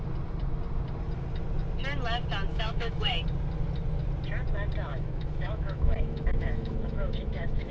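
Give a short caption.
Semi-truck diesel engine running under way, heard inside the cab as a steady deep drone.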